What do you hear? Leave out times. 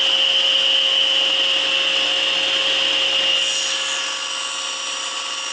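Table saw switched on.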